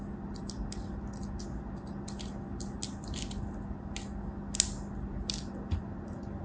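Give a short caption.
Packed kinetic sand being sliced and broken apart with a utility knife blade: scattered soft crunching and crackling ticks as the sand crumbles.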